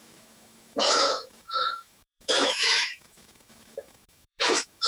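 A person breathing hard from exertion during sit-ups: about five short, faint, hissy exhales.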